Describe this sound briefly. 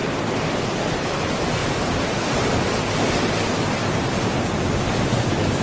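The GE CF34-10E turbofan engines of an Azul Embraer E-Jet running at taxi power.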